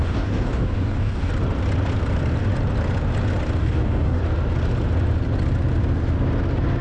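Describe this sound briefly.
Motorcycle engine running with heavy wind rush on the microphone of a camera riding along with the bike, steady and loud after a quick fade-in.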